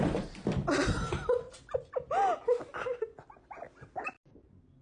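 Dalmatian puppy whining and yelping in excitement at a greeting: a run of high cries that rise and fall in pitch, loudest in the first second and a half, dying away after about four seconds.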